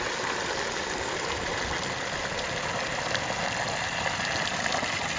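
Water from an outdoor garden tap pouring steadily into a plastic bucket, filling it.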